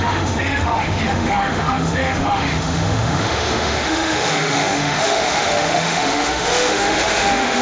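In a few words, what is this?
drag race car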